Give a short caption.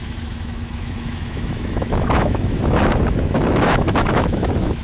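Vintage tractor engines running steadily at idle, a constant low hum.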